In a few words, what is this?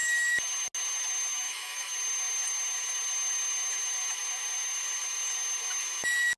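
orbital sander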